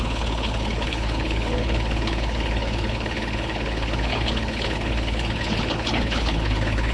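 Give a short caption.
Diesel engines of a tractor and a JCB 3DX backhoe loader running steadily.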